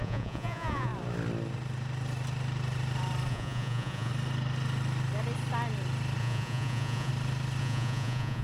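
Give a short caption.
Motorcycle engine of a tricycle running steadily under way, heard from inside its sidecar, a low steady drone with road and wind noise.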